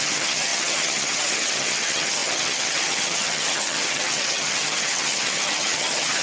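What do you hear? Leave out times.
Heavy storm downpour of rain and hail pelting down, a loud, steady, unbroken hiss.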